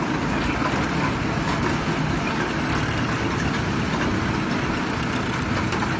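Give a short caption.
Trailer concrete mixer pump running steadily while mixing and pumping concrete, its engine and machinery giving an even mechanical din. A few sharp clicks sound over it.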